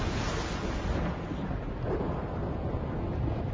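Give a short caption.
Storm at sea: loud wind and crashing waves with a deep rumble.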